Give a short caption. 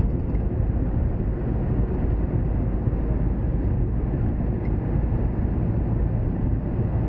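A lorry's diesel engine and tyres running steadily at low speed, a constant low rumble heard from inside the cab.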